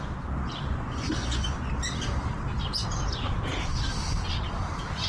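Small birds chirping: short, high calls scattered throughout, over a steady low background rumble.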